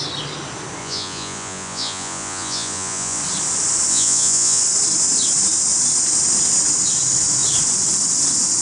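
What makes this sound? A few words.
insect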